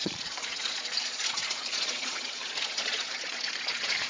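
Water pouring steadily from a PVC pipe outlet and splashing into a shallow pool in a plastic aquaponics tub during its first fill.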